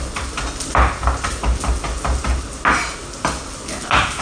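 Chef's knife chopping parsley on a wooden cutting board: three sharp knocks of the blade on the board, roughly one to two seconds apart, with lighter taps between.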